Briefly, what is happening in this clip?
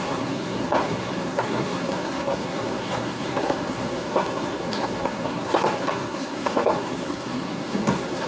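A cloth towel rubbing and wiping inside a Shark cordless vacuum's plastic housing and dust-cup lid, with scattered light knocks and scrapes of plastic.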